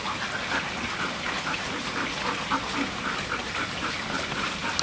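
Black long-haired shepherd dog giving faint short whines, several times over, against a steady outdoor background.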